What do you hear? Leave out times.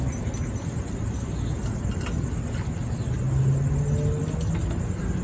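Scattered small sharp clicks and taps of Amazon parrots' beaks working food in a coconut-shell bowl and gripping the wooden perch, over a steady low hum of distant traffic and a faint steady high tone.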